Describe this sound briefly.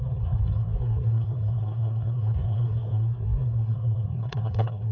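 Steady low rumble of a car on the move, with an unbroken drone of engine and road noise.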